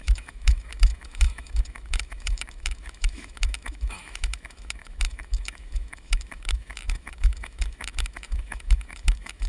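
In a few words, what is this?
footsteps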